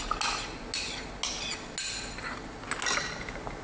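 Ice cubes and glassware clinking: about half a dozen sharp, separate clinks, with a small cluster about three seconds in, as iced latte is poured over ice in a tall glass and the glasses and a glass measuring jug are handled on a counter.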